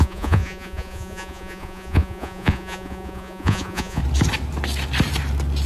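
Basketball dribbled on a concrete driveway: sharp bounces at uneven intervals, over a steady low hum.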